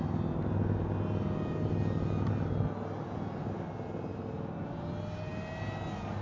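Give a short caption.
Electric RC airplane in flight: the whine of its brushless outrunner motor and small propeller over a steady low hum.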